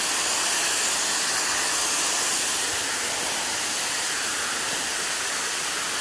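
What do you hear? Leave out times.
Steady rushing of a waterfall, a constant hiss of falling water.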